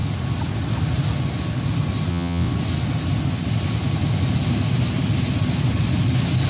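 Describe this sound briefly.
Diesel-electric locomotive, a KAI CC206, approaching with a passenger train: a steady low engine and rail rumble that slowly grows louder as it nears.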